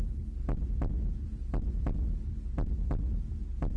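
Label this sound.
hum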